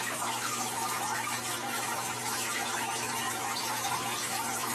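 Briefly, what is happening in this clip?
Steady trickling and splashing of aquarium water with a low steady hum underneath, unchanging throughout.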